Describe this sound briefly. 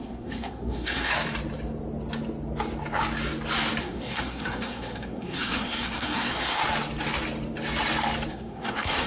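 Dry spaghetti being snapped in half by hand and dropped into a pot of water: a run of sharp cracks and rustles.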